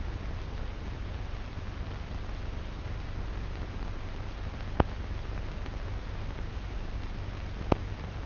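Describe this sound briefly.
Steady hiss with a low hum and about eight sharp, irregularly spaced clicks: the surface noise of a silent newsreel's blank soundtrack, with no programme sound on it.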